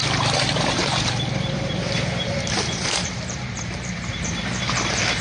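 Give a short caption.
Fish flapping and splashing in wet mud and shallow water as they are picked from a net into a mesh bag, with sharp knocks now and then, over a steady low motor hum.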